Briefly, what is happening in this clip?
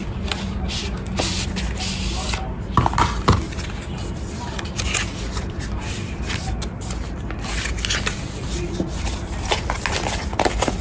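Hands handling an Apple Watch and its white paperboard box: scattered sharp taps and clicks of stiff cardboard pieces.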